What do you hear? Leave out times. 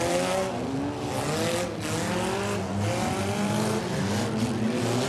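Several demolition derby car engines revving up and down at once, their pitches overlapping.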